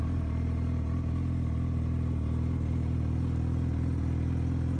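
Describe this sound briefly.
2008 Suzuki B-King's inline-four engine being started on the electric starter.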